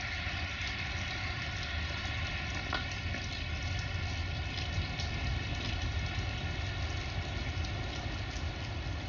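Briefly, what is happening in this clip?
Freight train of hopper wagons rolling away on the rails.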